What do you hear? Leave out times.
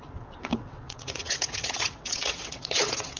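Hockey card pack wrapper being torn open and crinkled by hand.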